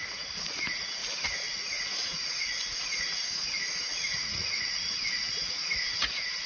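Night chorus of insects: a steady high drone with short falling chirps repeating about twice a second. Now and then the small campfire of dry sticks and leaves gives a sharp crackle, the loudest a little before the end.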